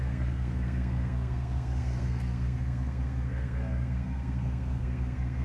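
Motorboat engine running steadily, a low even drone.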